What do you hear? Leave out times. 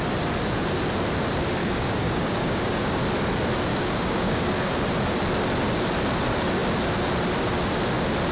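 E-Flite Timber RC plane's electric motor and propeller, heard from a camera on the plane.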